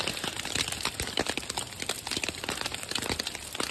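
Nylon tent fabric crinkling, with a scatter of irregular sharp ticks and snaps.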